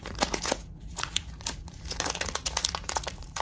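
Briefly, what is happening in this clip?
Clear plastic wrap crinkling and tearing as it is peeled off a stack of plastic trading-card holders.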